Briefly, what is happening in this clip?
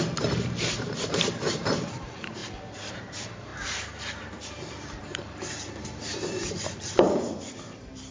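Stone roller of an ammi grinding stone rubbing back and forth over roasted spices, grinding them into a coarse powder.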